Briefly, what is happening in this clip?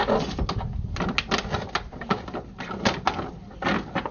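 Thin clear plastic jar crackling and clicking as it is gripped and handled on concrete, a string of irregular sharp clicks.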